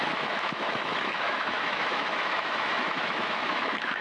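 Steady engine and propeller noise of a taxiing Grumman light airplane, heard inside the cockpit as an even, loud hiss.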